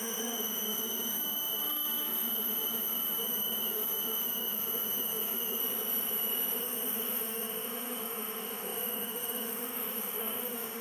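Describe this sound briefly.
Swarm of Asian honey bees (Apis cerana) buzzing in a steady hum, the colony stirred up as its nest in a hollow tree is opened. Steady high-pitched whining tones run above the hum.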